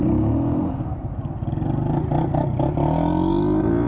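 Motorcycle engine accelerating in gears, its pitch climbing near the start and again in the second half.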